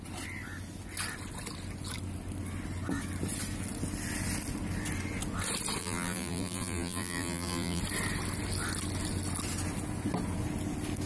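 Liquid being poured from a steel pot into a steel bowl, a steady splashing trickle, with two sharp clinks of steel vessels knocking together, one about 3 seconds in and one near the end.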